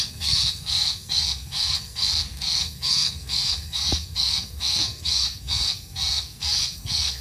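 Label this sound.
lovebird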